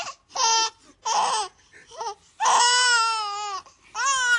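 Baby's high-pitched squealing laughter in about five separate bursts, the longest held for about a second just past the middle and sliding slowly down in pitch.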